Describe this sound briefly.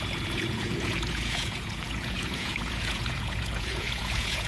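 Continuous splashing and trickling of pond water churned by a dense school of pangasius catfish thrashing at the surface.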